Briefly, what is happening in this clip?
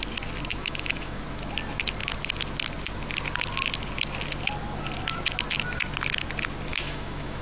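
Ear pick scraping inside the ear canal: irregular crackling and scratching clicks that come in clusters, over a faint steady low hum.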